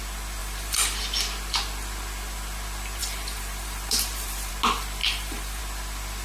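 Scattered sharp clicks and taps, about six of them, the loudest about a second in, made incidentally by a person signing in British Sign Language, over a steady low electrical hum.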